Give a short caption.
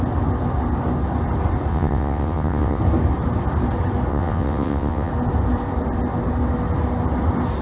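JR East E531 series electric multiple unit running at a steady speed.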